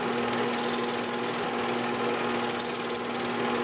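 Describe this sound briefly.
8mm film projector running, a steady mechanical whir with a constant hum that holds unchanged through the whole stretch.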